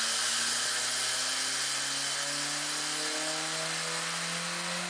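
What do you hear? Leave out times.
Turbocharged car engine running on a chassis dyno, its pitch climbing slowly and steadily as it gradually gets quieter.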